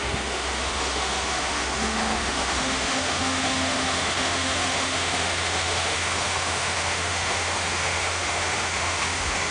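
Small mountain waterfall pouring into a rock pool: a loud, steady rush of falling water that stops abruptly at the end.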